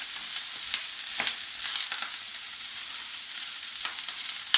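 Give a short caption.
Chopped cavolo nero sizzling in a little oil in a frying pan as it is stirred and turned, with a utensil scraping and clicking against the pan.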